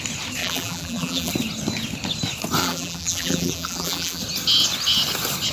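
Farmyard sounds with small birds chirping on and off, and one sharp knock about two and a half seconds in.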